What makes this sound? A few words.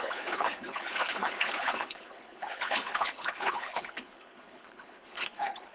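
water splashing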